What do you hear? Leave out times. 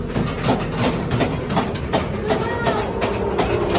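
Ride train rolling through a mine tunnel.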